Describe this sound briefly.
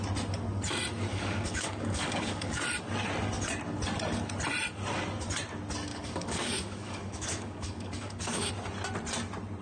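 Automatic can sealing machine running.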